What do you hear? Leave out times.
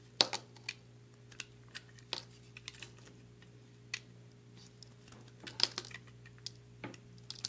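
Utility knife blade cutting into crumbly recycled soap: irregular, crisp crackles and crunches as chunks and crumbs break away, over a steady low hum.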